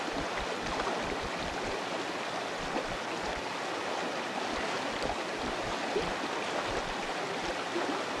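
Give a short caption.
Shallow creek water flowing and rippling over stones: a steady, even rush of running water.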